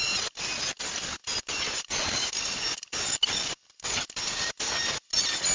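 DeWalt cordless oscillating multi-tool with a grout removal blade grinding old grout out of the joints between wall tiles. It is a harsh buzzing rasp with a high whine, coming in a string of short bursts with brief breaks between them.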